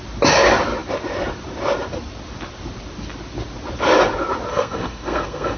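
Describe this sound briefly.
Hard breathing of a man doing push-ups: several sharp, noisy exhales.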